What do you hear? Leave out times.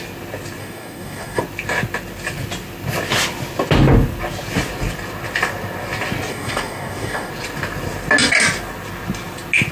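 Scattered sharp knocks and clatters of dishes, about half a dozen over the stretch.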